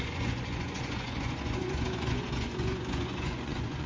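Diesel engine of an ACE 14XW pick-and-carry crane running steadily with a low rumble as the crane drives along carrying a suspended load.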